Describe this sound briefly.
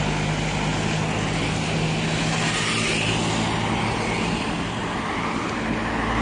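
Highway traffic: cars and trucks driving past one after another. Each pass swells and fades over a steady low engine drone.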